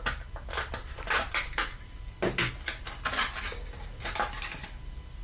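Clear plastic blister tray crackling and clicking as a small toy car is worked out of it, in an irregular series of sharp crackles that thin out near the end.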